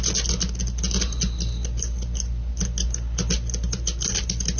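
Steel lock pick raking in and out of the keyway of a Master Lock Magnum M930 padlock: rapid, irregular metallic clicks and scrapes as it flicks over the pin stack. The lock stays shut.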